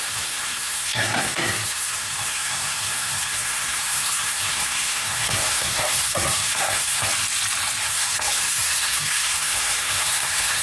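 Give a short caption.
Diced meat sizzling in hot olive oil in a frying pan.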